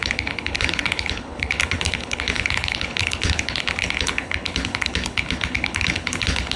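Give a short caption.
Continuous fast typing on a KBD67 Lite R2 mechanical keyboard with a polycarbonate plate, lubed KTT Peach linear switches and Durock V2 stabilizers: a dense run of keystrokes with a few brief pauses.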